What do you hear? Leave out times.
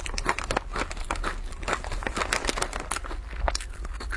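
Close-up crunching and chewing of crispy guoba (lattice-shaped fried grain crisps), with many quick, sharp crunches one after another.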